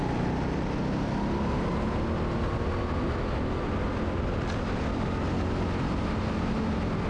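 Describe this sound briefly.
Go-kart running at speed, its pitch climbing and falling with speed.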